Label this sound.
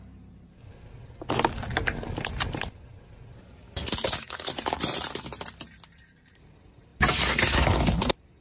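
crushing plastic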